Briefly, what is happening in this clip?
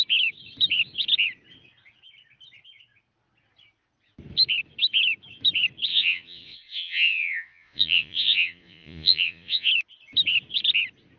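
Female red-whiskered bulbul calling.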